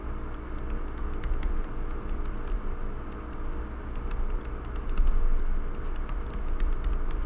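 A stylus writing on a drawing tablet, making irregular small taps and clicks over a low steady hum.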